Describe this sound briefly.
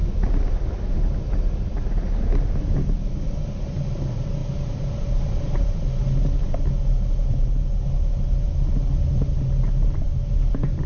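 Jeep Renegade 4x4 driving on a dirt road: a steady engine and road rumble.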